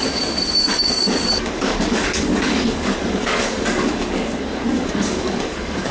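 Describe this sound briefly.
Freight train cars rolling past in a steady rumble, with irregular clanks and clicks from the wheels and couplers.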